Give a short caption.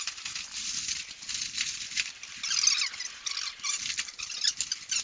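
Flexible aluminium foil ducting crinkling and crackling with many small ticks and a few squeaks as it is handled and pulled into place.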